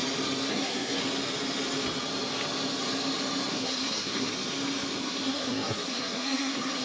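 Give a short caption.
Kitchen tap running into a stainless-steel sink, the stream splashing over gloved hands as they are rinsed.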